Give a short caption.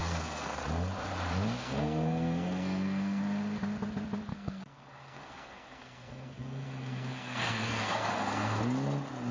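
Rally cars passing one after another at full throttle on a gravel stage, three passes in all. Each engine revs up and drops back through gear changes, with a burst of tyre and gravel noise as the car comes closest. One of the cars is a BMW 3 Series (E36) sedan sliding through a bend.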